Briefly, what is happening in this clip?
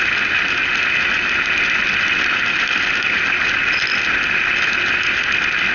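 Steady underwater hiss picked up by a camera housing mounted inside a bottom trawl net under tow.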